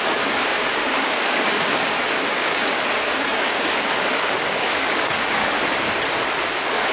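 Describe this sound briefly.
Stream water rushing steadily over shallow rapids.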